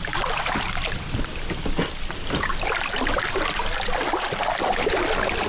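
Water slapping and splashing against plastic kayak hulls, with many small irregular knocks and ticks close by.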